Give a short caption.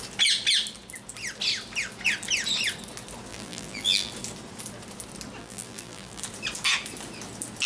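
A flock of rose-ringed parakeets calling in bursts of shrill, rapidly repeated screeches.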